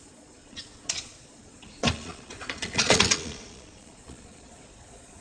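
Small hard plastic clicks and knocks as an inkjet printer ink cartridge and its parts are handled: a few light clicks, a sharper knock about two seconds in, and a quick cluster of louder clicks around three seconds in.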